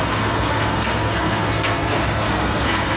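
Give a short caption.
Heavy diesel engine of construction machinery running steadily, with sharp clanks now and then from steel crawler track shoes and rigging being handled.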